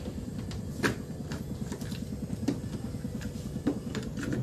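Mechanical clicks from a Turbo Metallic SX-50 double cassette player as its piano keys are pressed and a cassette is handled and loaded into the deck 1 door: a handful of separate sharp plastic clicks over a low background hum.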